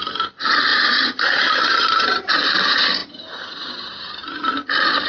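Tiger growling: a run of harsh, rasping snarls about a second each with short breaks between them, quieter for a moment past the middle.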